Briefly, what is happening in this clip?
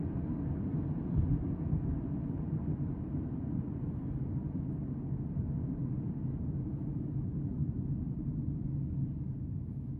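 Road noise inside a moving car's cabin: a steady low rumble of tyres and engine.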